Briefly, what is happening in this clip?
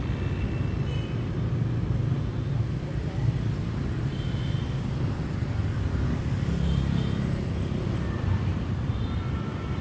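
Evening street traffic, mostly motorbikes with some cars, passing close by as a steady low engine rumble, with short high-pitched sounds scattered through it.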